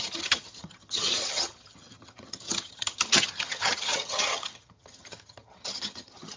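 Gift-wrapping paper being torn off a cardboard box by hand: a series of rips and crinkles, the longest rip about a second in.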